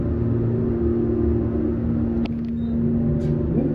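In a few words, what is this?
elevator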